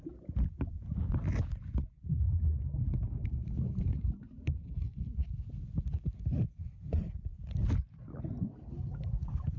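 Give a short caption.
Muffled underwater sloshing and rumble picked up by a phone held under the water of a swimming pool, with many sharp knocks and thumps.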